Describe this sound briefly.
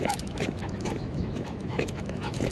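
Miniature schnauzer giving a string of short whines and yips, with scattered clicks and taps.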